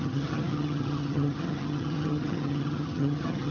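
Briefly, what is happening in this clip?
Scania R730's 16-litre V8 diesel running steadily and loud through its open side-exit exhaust pipe.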